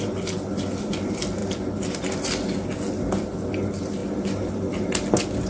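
Silicone spatula pressing soaked croissant slices down into egg-and-molasses custard in a glass baking dish: soft, wet squishing with scattered faint taps, over a steady low hum.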